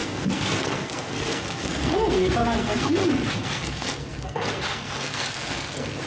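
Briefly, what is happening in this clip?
Hospital indoor ambience: a steady low hum.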